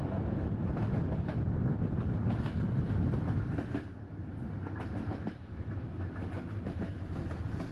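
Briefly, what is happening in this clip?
Passenger train running along the line, heard from aboard: a steady rumble of the coach's running gear with wheels clattering over the rail joints.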